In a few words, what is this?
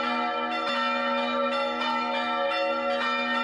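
bell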